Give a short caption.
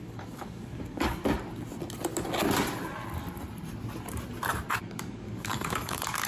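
A graphics card's cardboard box being handled.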